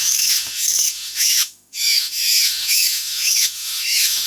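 Several oriental magpie-robins, fledglings among them, calling noisily at once: dense rapid chatter mixed with short sweeping chirps, with a brief gap a little under two seconds in.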